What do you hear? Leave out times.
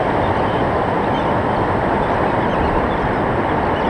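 Ocean surf breaking and washing up a sandy beach: a steady, even rush of noise.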